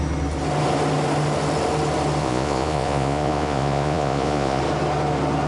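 Renfe Class 319 diesel-electric locomotive idling: a steady engine hum with a few held tones over it. About half a second in, the low rumble beneath it changes.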